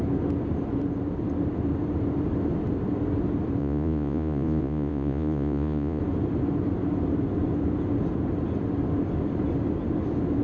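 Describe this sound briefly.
Cabin noise of an Airbus A320-232 in cruise, heard inside the cabin at a window seat: a constant rush of airflow and the drone of its IAE V2500 turbofans, with a steady low hum and no change throughout.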